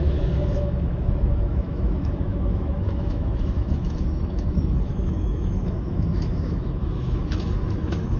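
Low, uneven rumble heard inside a parked car, with a few sharp clicks near the end.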